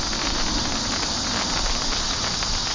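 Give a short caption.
Light rain pattering on a camp tarp.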